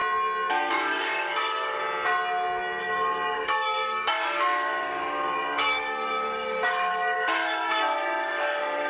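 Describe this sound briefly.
Five Ambrosian-system church bells in D sharp, cast by A. Bianchi, swinging full circle together in a 'distesa' peal, their strikes overlapping in a continuous, loud ringing. The peal calls the faithful to the eve-of-feast mass.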